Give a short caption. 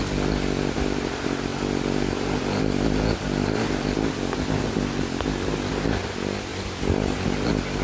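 Hummingbird wings humming as the bird hovers at a feeder: a steady low buzz with several tones stacked together, with a few faint clicks.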